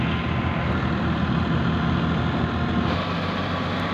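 Tractor engine running steadily under load, driving a threshing machine through a shaft, with the thresher's drum rushing as dry berseem (Egyptian clover) is fed in for its seed. The sound shifts slightly about three seconds in.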